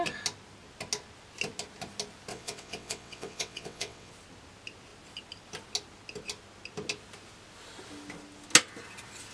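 Buttons on a heat press's temperature controller clicking in quick, irregular succession as the set temperature is stepped down, followed by a brief low tone and one sharper, louder click near the end.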